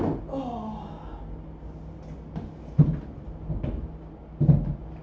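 Items being rummaged and shifted on a wooden table, with three sharp knocks: one at the start, one about three seconds in and one near the end. A short spoken 'oh' comes just after the first knock.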